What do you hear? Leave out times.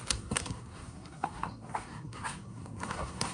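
A kitten at play: light scratching and scraping of claws, with scattered small clicks and taps and a few sharper ones, over a steady low hum.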